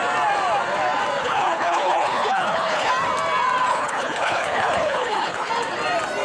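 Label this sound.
crowd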